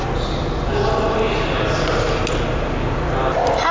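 Indistinct background voices over a steady low hum, with a few faint clicks.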